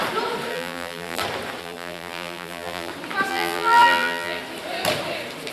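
Voices calling out across an echoing sports hall during handball play, with a couple of sharp knocks of the ball, one about one and a half seconds in and one near the end.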